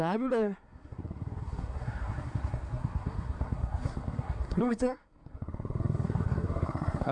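Splendor motorcycle's single-cylinder engine running with a rapid, even beat, growing louder twice, with a man's voice briefly at the start, in the middle and near the end.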